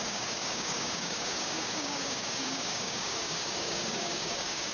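Steady, even hiss of outdoor background noise, with faint distant voices now and then.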